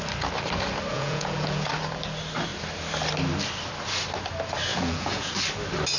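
Scattered clicks and knocks of hands and tools working on motorcycle parts, the sharpest about one and a half seconds in, over a low steady hum.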